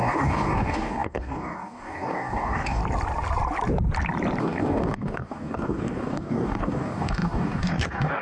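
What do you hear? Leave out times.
Muffled underwater rushing and gurgling of water moving over a submerged action camera.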